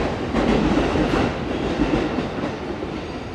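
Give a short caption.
JR 211 series electric train departing and passing close by, its wheels knocking in a steady run of clickety-clack over the rail joints as it gathers speed.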